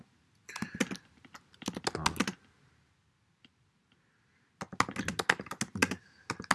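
Typing on a computer keyboard: quick runs of key clicks, broken by a pause of about two seconds near the middle.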